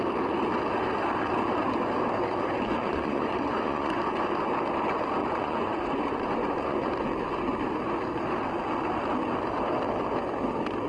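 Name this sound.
model train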